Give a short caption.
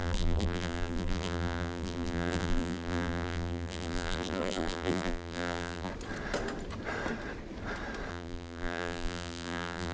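Mountain bike ridden fast along a dirt forest singletrack: tyres rolling over the trail, with the chain and frame rattling and clicking over bumps all the way through.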